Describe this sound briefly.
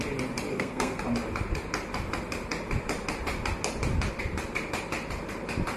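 Rapid, steady patting of a gloved hand on a patient's back: chest percussion to loosen secretions from the lungs.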